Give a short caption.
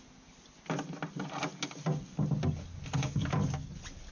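Plastic cleaning-solution bottle and a carpet cleaner's plastic water tank handled at a utility sink. A few small clicks.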